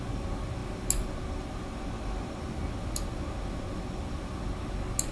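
Computer mouse clicking: single sharp clicks about two seconds apart, the last a quick pair, over a faint low hum.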